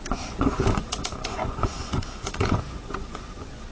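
A scatter of light, irregular clicks and knocks: handling noise from a handheld camera being moved and items shifted on a workbench. They are thickest in the first three seconds and thin out near the end.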